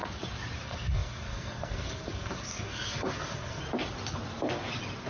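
Footsteps walking up an exposed-aggregate concrete driveway: a handful of soft, scattered steps and knocks, with a low thud about a second in, over a quiet outdoor background.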